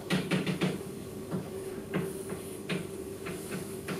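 Chalk writing on a blackboard: faint, irregular taps and short scratches as symbols are written, over a steady low hum.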